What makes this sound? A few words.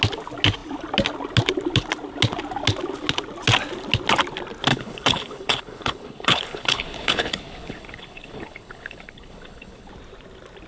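footsteps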